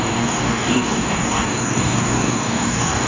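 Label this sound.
bullet train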